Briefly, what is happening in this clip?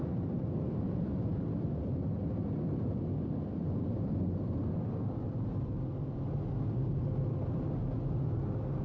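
Automatic car wash machinery running, heard from inside the car's cabin.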